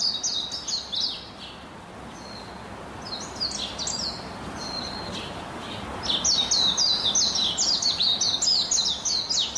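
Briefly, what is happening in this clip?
Ducklings peeping.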